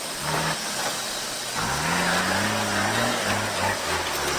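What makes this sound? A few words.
car engine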